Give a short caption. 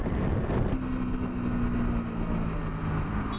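Bajaj Pulsar NS200 single-cylinder motorcycle riding through city traffic, with heavy wind rush on the handlebar-mounted microphone and a steady engine note that eases down a little.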